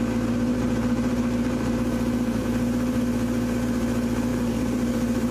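Small excavator's engine running at a steady speed, one constant loud note with no change in pitch.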